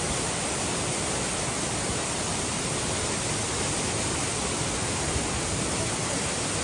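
Waterfall pouring over boulders close by: a loud, steady rush of falling water.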